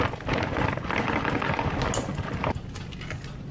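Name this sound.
spatula and bowl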